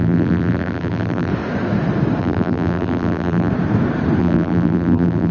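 Wind buffeting the microphone, over a steady wash of ocean surf.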